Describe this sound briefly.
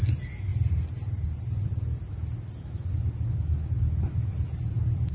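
Insects trilling in a steady, high-pitched chorus of several tones over a low rumble.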